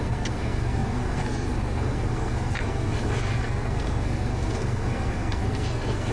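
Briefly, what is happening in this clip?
Steady low hum of a car heard from inside the cabin while parked, its engine idling, with faint small rustles and ticks.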